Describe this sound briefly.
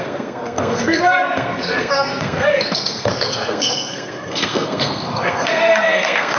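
Basketball game in a gym: the ball bouncing on the court floor, sneakers squeaking, and players and coaches calling out, all echoing in the hall.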